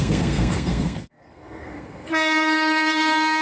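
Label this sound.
train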